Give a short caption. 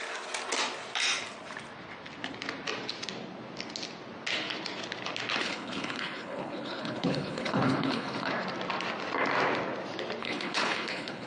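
Close handling of small packaging: a cardboard jewellery box opened and set down with light taps and a few thuds, and a clear zip-lock plastic bag crinkling as a bracelet is taken out of it.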